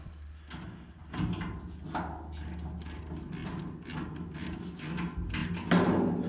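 Ratchet wrench clicking and a socket extension knocking against the vehicle's steel body as a bolt is tightened, with a louder knock about six seconds in. A steady low hum runs underneath.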